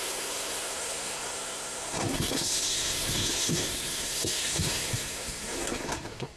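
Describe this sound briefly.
Camping gear being handled.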